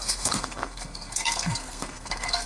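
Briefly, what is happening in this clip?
Climbing hardware clinking and knocking, with branches and clothing rustling, as a roped climber moves up a brushy rock face.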